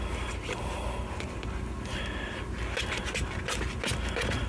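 A utensil stirring a foamy mix of glue and shaving cream in a bowl: soft scraping at first, then, from about three seconds in, sharp clicks of the utensil against the bowl, roughly three a second.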